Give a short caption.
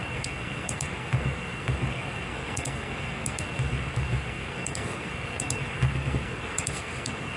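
Computer mouse buttons and keyboard keys clicking: scattered sharp clicks, many in quick pairs, while 3D modelling software is worked. A faint steady high-pitched whine runs underneath.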